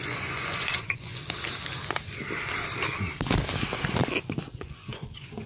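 Footsteps and rustling from someone walking up a dirt footpath through brush, with scattered sharp knocks. The loudest knock comes a little past four seconds in.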